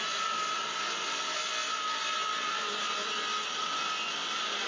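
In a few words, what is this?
circular saw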